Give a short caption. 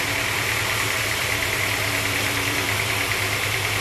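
Band sawmill running steadily as its blade cuts lengthwise through a mahogany log.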